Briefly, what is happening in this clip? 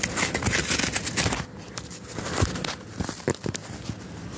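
Cardboard shipping box being torn open by hand.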